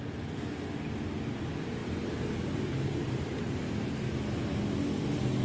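Petrol engine of a 1960s Isuzu fire truck idling, a steady low drone that grows slightly louder near the end.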